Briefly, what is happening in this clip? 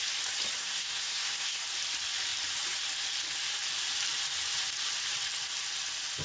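White wine sizzling and bubbling steadily in a hot frying pan as it boils down with the pan drippings.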